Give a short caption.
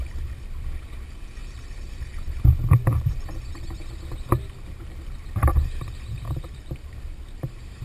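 Wind noise on a GoPro's microphone held out on a boat hook from a small sailboat under way.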